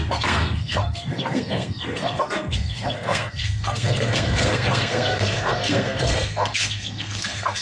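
Chickens clucking, mixed with scattered short clicks and knocks.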